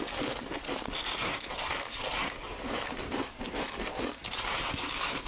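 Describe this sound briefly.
Close-miked crunching of freezer frost being bitten and chewed, a dense run of crisp crackles and crunches, with a metal scraper scraping loose frost in the freezer.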